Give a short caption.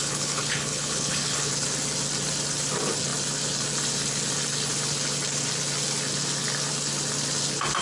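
Bacon frying in a hot pan, a steady sizzle.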